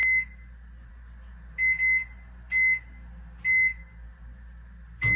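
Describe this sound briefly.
Microwave oven keypad beeping as its buttons are pressed to set the cooking time.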